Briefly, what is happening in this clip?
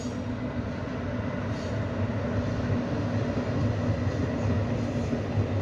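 Freight train passing close by.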